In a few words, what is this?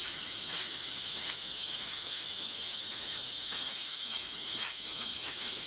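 insects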